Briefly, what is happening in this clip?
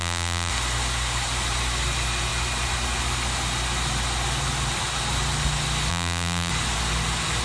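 Steady low rumble and hum of background machinery, with a faint steady high whine.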